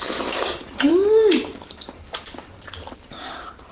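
People eating juicy canned mango: a short wet slurping bite, then a rising-and-falling hummed 'mmm' of enjoyment about a second in, followed by quieter chewing with a few faint utensil clicks.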